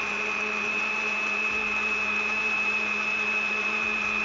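Electric countertop blender running steadily at full speed, puréeing watermelon chunks with yogurt into a lassi. It gives a constant high whine over a dense churning rush.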